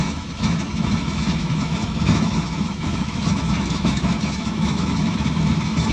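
Heavy snowplow vehicle with a V-shaped front blade running steadily as it pushes snow off a road: a continuous engine rumble under a steady rushing noise.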